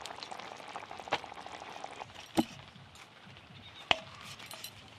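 A few light knocks and clinks from a stainless steel bowl while dough is pulled into portions in it, one knock leaving a short metallic ring, over a faint steady background hiss.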